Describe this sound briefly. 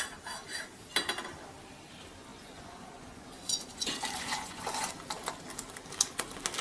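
Metal clanks and scrapes: an aluminium pot is gripped with pot tongs and tipped against a steel bowl.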